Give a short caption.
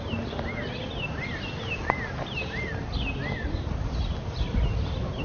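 Small birds chirping over and over in short high notes, some rising and falling, some sliding down, over a low rumble of wind on the microphone.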